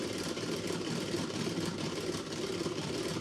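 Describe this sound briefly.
Tupperware Speedy Chef 2 hand-cranked beater being turned fast, its gears giving a rapid rattling whir as it whips cream into chantilly, which is nearly stiff.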